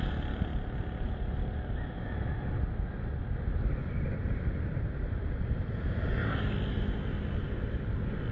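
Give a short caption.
Wind buffeting the microphone of a camera riding on a bicycle, over road traffic.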